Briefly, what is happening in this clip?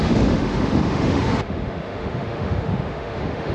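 Toyota Tacoma pickup driving at highway speed: steady engine and road noise heard through the vehicle.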